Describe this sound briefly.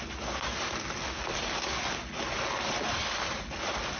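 Plastic bubble wrap being handled and unwrapped, rustling and crinkling.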